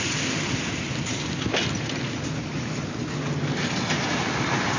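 Steady mechanical rumble of a machine engine running, with wind noise on the microphone.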